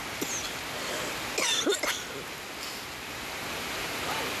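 A person coughing, a single cough and then a quick run of three about two seconds in, over the steady hiss of heavy rain falling.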